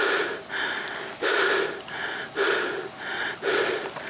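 A person breathing hard close to the microphone, out of breath after a steep hike: quick noisy breaths in and out, just under two a second, alternating louder and softer.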